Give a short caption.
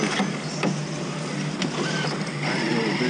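Electric motor whine of a radio-controlled scale crawler truck creeping over rocks.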